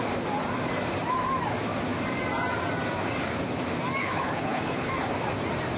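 Steady, loud rush of falling water, with voices of a crowd murmuring faintly underneath.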